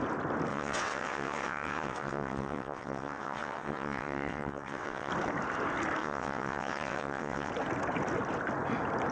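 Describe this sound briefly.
Steady wind noise on the camera microphone over choppy water, with scattered small splashes as a hooked sturgeon thrashes at the surface beside the boat.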